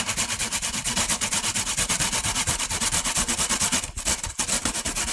Sound effects > Objects / House appliances
Carrot being grated at three different speeds - slow, medium and fast. Recorded with Zoom H6 and SGH-6 Shotgun mic capsule.